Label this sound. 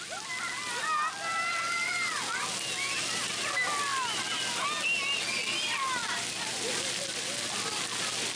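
children playing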